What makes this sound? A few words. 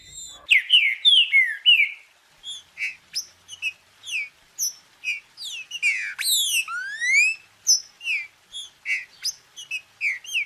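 songbird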